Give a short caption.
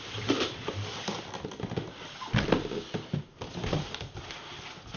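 Cardboard shipping box and its packing, a cardboard insert, plastic bag and foam, being handled and moved, with scraping and rustling broken by irregular knocks and thumps.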